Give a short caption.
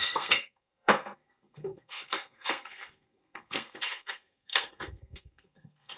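Hand pump inflating a long white 160 modelling balloon in a run of quick airy strokes, with balloon-handling noises between them.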